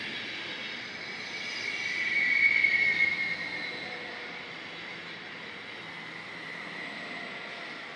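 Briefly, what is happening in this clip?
ÖBB Class 1216 Taurus (Siemens ES64U4) electric locomotive and its Eurocity coaches passing on the station tracks.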